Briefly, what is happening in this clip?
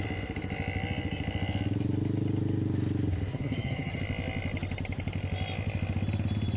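Busy road traffic, with a small engine running steadily close by and other vehicles passing.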